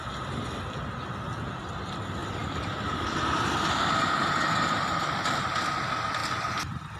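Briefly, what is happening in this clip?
Highway traffic: a heavy truck driving past.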